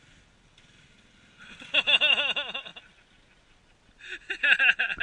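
A person's voice in two bursts of quick repeated syllables, the first about one and a half seconds in and the second near the end.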